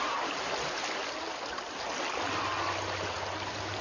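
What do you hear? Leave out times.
River water flowing and splashing around wading elephants.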